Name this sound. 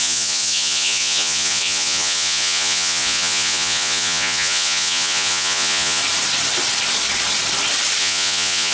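frying fish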